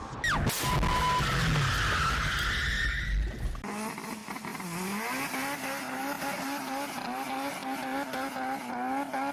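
A car's engine held at high revs while the car spins donuts with its tyres smoking. The engine pitch wavers up and down about twice a second over tyre squeal. It is preceded by a loud rushing noise that cuts off abruptly about three and a half seconds in.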